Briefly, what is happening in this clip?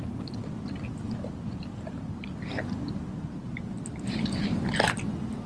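A Doberman chewing and crunching a whole raw chicken with its feathers on, with wet chewing and many sharp crunches and clicks of bone.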